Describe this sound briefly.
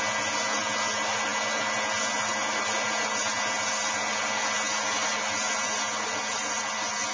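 Blast cabinet's blast gun hissing steadily as the abrasive strips red paint off a pressed-steel toy truck panel.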